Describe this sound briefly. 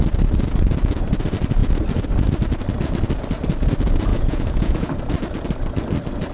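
Wind buffeting the microphone in gusts over a low rumble of choppy waves against a small fishing boat.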